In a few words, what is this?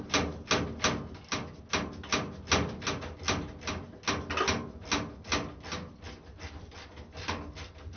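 ratchet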